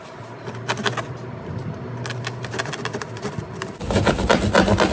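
Knife cutting into a cardboard box: scattered scrapes and clicks, then a fast run of loud sawing strokes, about four a second, over the last second and a half.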